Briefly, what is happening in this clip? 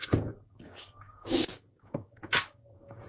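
Plastic inner fender liner of a Honda Accord being handled and pushed back into place, with many irregular knocks and rustles.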